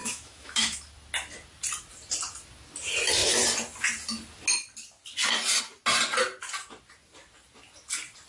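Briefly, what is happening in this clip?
Metal spoons and chopsticks clinking and scraping against ceramic bowls as two people eat, in many short, irregular clicks.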